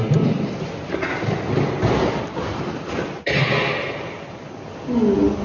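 Indistinct murmur of voices in a large room with a low rumble, broken off abruptly a little over halfway through; a voice starts again near the end.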